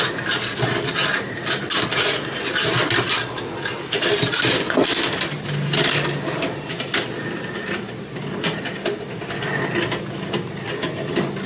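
18-gauge utility wire being wound by hand around a rebar-wire frame: irregular clicks, ticks and scraping as the wire rubs and catches on itself, busier in the first half and sparser later.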